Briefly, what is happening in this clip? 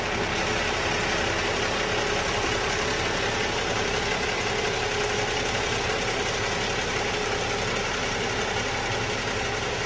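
Semi-truck's diesel engine running steadily at idle while the tractor-trailer creeps forward at a crawl.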